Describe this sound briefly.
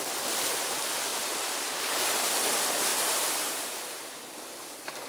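Small surf breaking on a sandy beach and washing up the shore.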